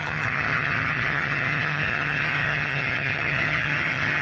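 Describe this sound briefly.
Model railway trains running on the layout: small motors whirring and wheels clicking over the track.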